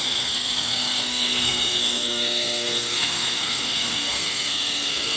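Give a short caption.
Electric angle grinders running and cutting, first through a stone countertop and later through steel rebar: a steady motor whine whose pitch sags and recovers as the disc takes load.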